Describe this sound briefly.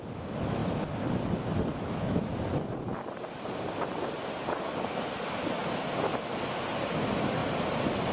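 Steady roar of released dam water, tumbling over a low weir into white water.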